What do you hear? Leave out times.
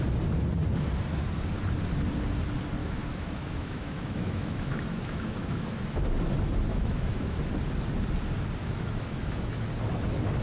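Rainstorm ambience.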